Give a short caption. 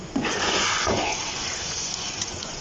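Thick purple sticky-rice mixture sizzling faintly in a hot pan as it is stirred.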